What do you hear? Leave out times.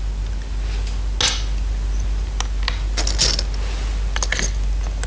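Go stones being placed on a large upright magnetic demonstration board.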